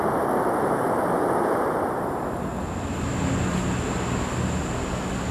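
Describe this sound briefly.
Steady rush of a fast-flowing jungle river.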